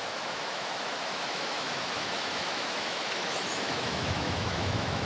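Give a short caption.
Steady outdoor wind noise: a hiss of wind through trees.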